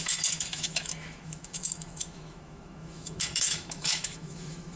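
Metal cutlery and a ceramic plate clinking together in quick runs of light clicks, one burst at the start and another about three and a half seconds in.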